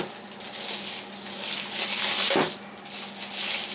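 Hands working at a gift box's packaging, with rustling and crinkling and two sharp knocks about two and a half seconds apart.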